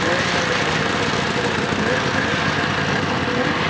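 Snowmobile engine idling steadily.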